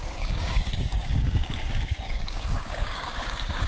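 Water pouring from a pipe into a fish pond, splashing and gurgling steadily, under a heavy low rumble.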